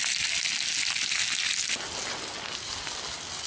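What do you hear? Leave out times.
Sausages and potato slices sizzling in hot fat in an aluminium pan over a campfire, a steady crackling hiss with scattered small pops and light spoon clicks as the fat is spooned over.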